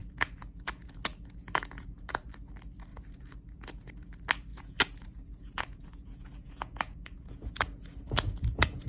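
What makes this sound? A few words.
clicks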